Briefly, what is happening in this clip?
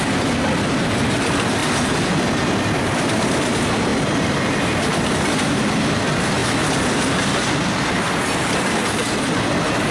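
Freight train cars rolling past on the rails: a loud, steady, continuous rolling noise of wheels on track.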